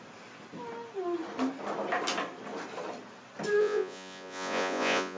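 Several short, high-pitched wordless vocal cries made for the toys, with the clatter of plastic toys being handled on a wooden table between them.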